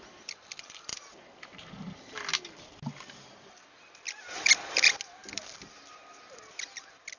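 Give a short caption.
Workshop handling noises: scattered clicks and taps of tools and metal engine parts being set down and worked.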